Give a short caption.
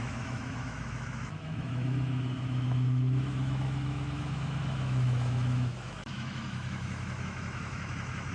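Diesel pickup truck engine running at idle.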